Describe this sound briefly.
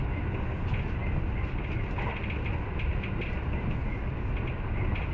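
Kintetsu 8600 series electric train running at speed: a steady rumble of wheels on rail, with scattered sharp clicks and knocks from the track.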